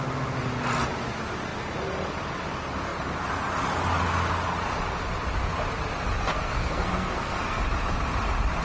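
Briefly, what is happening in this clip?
A convoy of farm tractors driving past one after another: diesel engines running and tyres on the road.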